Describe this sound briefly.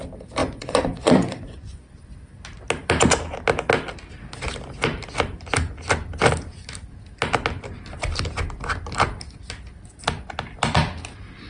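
Precision screwdriver backing out the small screws of a laptop's metal hinge brackets: irregular light clicks and ticks of the bit and screws, with small knocks of metal parts against the case.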